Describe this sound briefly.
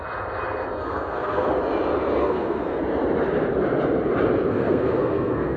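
An Embraer E195LR's twin turbofans at takeoff thrust.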